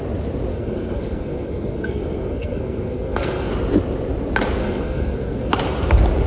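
Badminton rackets striking the shuttlecock in a rally: three sharp hits a little over a second apart, with a few smaller clicks and low thuds near the end over steady hall noise.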